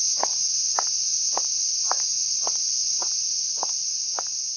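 Even ticking about twice a second, some ticks doubled, over a steady high-pitched hiss like a chorus of insects.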